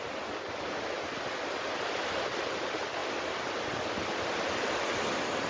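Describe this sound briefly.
Small surf breaking and washing up a sandy beach, rising and falling as each wave comes in and runs back.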